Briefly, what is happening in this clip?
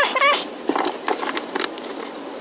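Scattered clicks, taps and rattles of hand tools and small metal parts being handled on a workbench.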